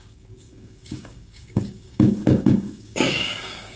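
Microfiber towel being pressed and patted onto damp carpet to blot a spot: a few dull thumps, the last three close together, then a short rubbing, scuffing sound near the end.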